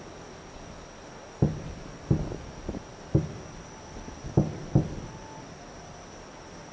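Distant aerial firework shells bursting: a string of dull booms, several in quick succession about one and a half to four and a half seconds in, and one more at the very end.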